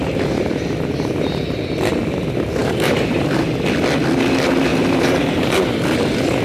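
A pack of motocross bikes running together at the starting gate, their engines idling with many short, sharp revs over the top.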